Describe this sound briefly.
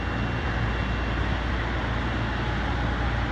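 Osaka Municipal Subway 25 series train heard from inside the car: a steady running rumble of wheels on rail through the tunnel.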